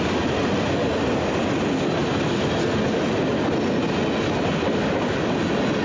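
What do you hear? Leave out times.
Freight train passing close by. The diesel locomotive's horn sounds three more times as it moves away: a long blast, a shorter one.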